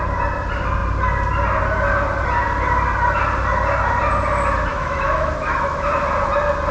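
A pack of deer hounds baying in chorus, many voices overlapping continuously: the sign of the dogs running a deer's trail.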